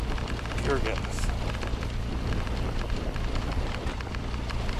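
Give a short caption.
BMW R1200GS boxer-twin engine running steadily under way on a dirt road, with wind noise on the microphone.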